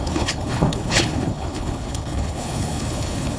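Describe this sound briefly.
Seasoned vegetable slices (zucchini, squash, peppers) sizzling as they are laid on a hot grill grate, with metal tongs clicking and scraping against a stainless steel pan and the grate. A few louder ringing clinks of tongs on steel stand out among the clicks.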